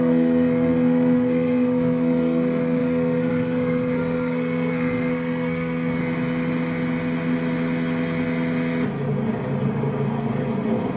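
An engine running at a steady speed. About eight and a half seconds in, the sound changes suddenly to a rougher, lower one.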